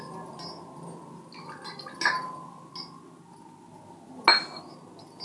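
Two light metallic clinks from a small steel cup of water, about two seconds apart, each with a short ring.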